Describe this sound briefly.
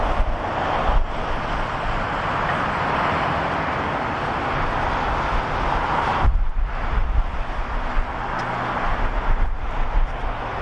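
Jet airliner engines running at an airport: a steady rushing roar that swells and eases a few times.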